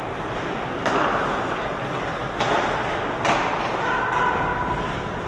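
Ice hockey play in an echoing rink: sharp cracks and thuds of sticks, puck and players against the boards, four of them, each ringing on briefly, over a steady wash of skating and arena noise.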